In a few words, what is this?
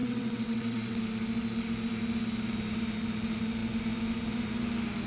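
drone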